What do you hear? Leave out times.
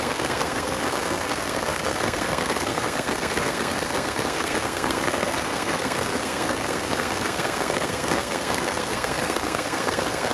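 Heavy rain falling steadily on the open water of a pond and on the umbrella fabric overhead, an even, unbroken downpour.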